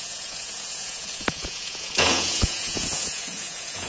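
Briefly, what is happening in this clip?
Onion-chilli masala sizzling steadily in a steel kadai, with a few light knocks.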